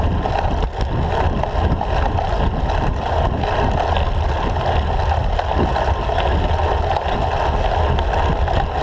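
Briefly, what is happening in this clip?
Steady wind noise on a handlebar-mounted camera's microphone, mixed with road rumble and vibration from a road bicycle riding uphill.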